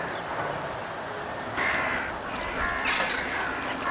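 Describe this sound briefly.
A flock of gulls calling.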